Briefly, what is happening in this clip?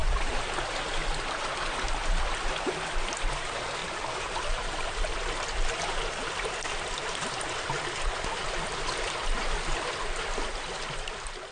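Water flowing in a small forest stream.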